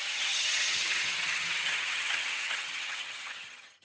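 A congregation applauding together, dense clapping that swells in the first second and then dies away near the end.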